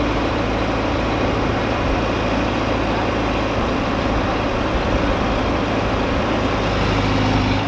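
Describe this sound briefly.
Diesel engine of a Hydra mobile crane running steadily and loudly.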